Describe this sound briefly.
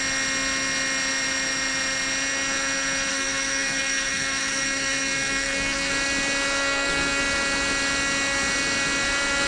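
Onboard sound of a model aircraft's motor and propeller running at a steady throttle, heard through a camera mounted on the plane: a loud, steady whine with some rushing noise, its pitch shifting slightly a few times.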